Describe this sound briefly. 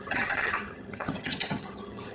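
Three quick runs of small mechanical clicks from a multimeter's rotary selector being turned to diode mode.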